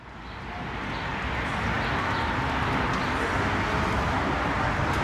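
Outdoor background noise fading in from silence to a steady hiss with a low rumble, with a few faint high chirps in the first half.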